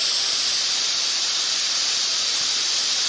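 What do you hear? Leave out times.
Compressed air hissing steadily from a handheld air blow gun fed from a switched-off 8-gallon air compressor's tank, blowing out the air hose to purge condensation water.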